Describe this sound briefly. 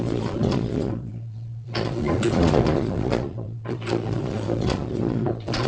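Hand-cranked bench slip roll rolling a strip of sheet metal into a curve.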